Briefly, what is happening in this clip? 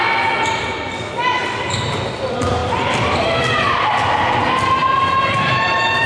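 Basketball being dribbled and bouncing on a gym floor during a girls' game, with players and spectators shouting and calling out in a large indoor hall.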